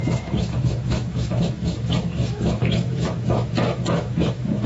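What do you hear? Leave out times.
Phillips screwdriver turning a screw into a faucet cartridge's red plastic cap.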